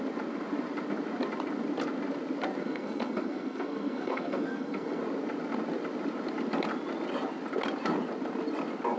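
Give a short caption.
A ridable 7.5-inch gauge model train running along the track: a steady mechanical rattle from the running gear, broken by irregular sharp clicks and knocks from the wheels on the rails.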